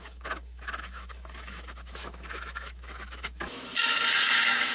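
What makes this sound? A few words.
bandsaw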